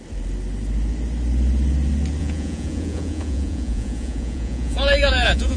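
School van driving along, its engine and road noise heard inside the cabin as a steady low rumble. A man's voice starts near the end.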